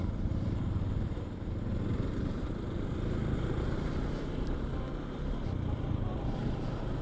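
Yamaha MX King 150's single-cylinder four-stroke engine running steadily under a riding load, its note stepping up a little about five and a half seconds in, over a steady rush of wind and road noise.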